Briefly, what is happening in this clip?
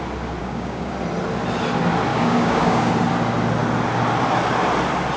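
Road traffic passing.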